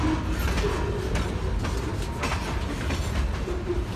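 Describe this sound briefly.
Freight cars, tank cars and boxcars, rolling past on the track: a steady low rumble of wheels with repeated clicks and clanks as they cross rail joints.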